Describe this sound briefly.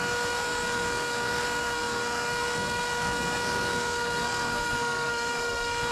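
Small brushless outrunner motor (Sunnysky 2204 2300kv) spinning a 6045 propeller on a foam flying wing, heard from a camera mounted on the airframe.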